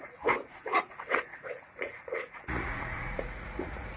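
Spatula scraping and stirring thick masala paste in a kadhai as it fries, in short repeated strokes two or three a second. About two-thirds of the way in, a steady low hiss sets in.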